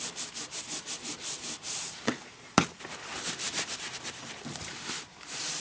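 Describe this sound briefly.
Hands rubbing a paper towel quickly back and forth over a freshly glued paper cover, smoothing it down onto the glue.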